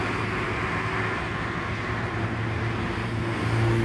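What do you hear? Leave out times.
Road traffic.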